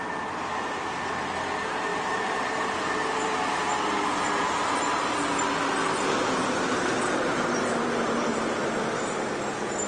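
Heavy-haul semi truck's diesel engine running as it pulls a loaded multi-axle lowboy trailer slowly past close by, with tyre and road noise. It is steady, growing a little louder midway and easing slightly near the end.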